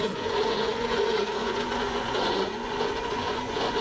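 Electric blender running steadily, blending a fruit smoothie, its motor pitch wavering slightly.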